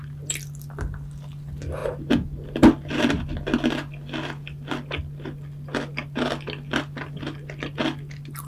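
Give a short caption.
Close-miked chewing and biting of a soft Krispy Kreme yeast donut topped with cream, strawberries and chocolate.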